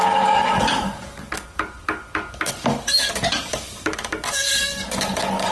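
The electric potter's wheel's steady motor hum stops about a second in. A series of light knocks, taps and short scrapes follows as the leather-hard clay teapot body and a metal trimming tool are handled. Near the end the hum builds up again as the wheel spins back up.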